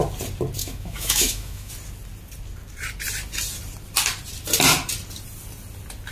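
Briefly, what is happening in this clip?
Paper seed packets rustling and crinkling as they are handled and opened.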